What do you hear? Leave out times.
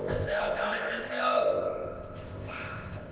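Raised voices shouting in a large gym hall.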